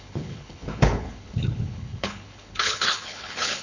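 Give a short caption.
Dishes and utensils being handled in a kitchen.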